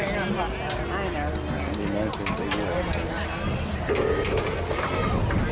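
Indistinct chatter of voices on a football sideline, with a few short sharp clicks and a louder voice joining about four seconds in.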